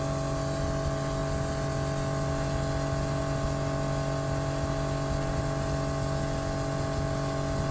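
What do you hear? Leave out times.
Bormann Pro BPW 5000 electric pressure washer running and spraying: a steady motor-and-pump hum with a constant hiss.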